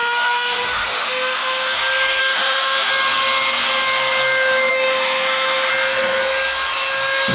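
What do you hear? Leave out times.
Handheld trim router with a roman ogee bit running steadily and cutting along the edges of angelim hardwood legs to round them over: a high motor whine with a rasping cut, its pitch sagging slightly now and then as the bit takes load.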